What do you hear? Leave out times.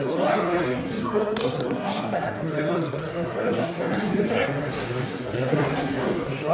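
Indistinct chatter of several voices in a large room, with a few light clicks.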